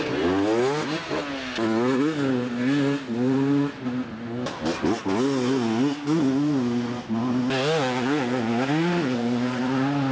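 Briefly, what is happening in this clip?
Hard enduro dirt bike engines revving, the throttle worked up and down so the pitch wavers quickly.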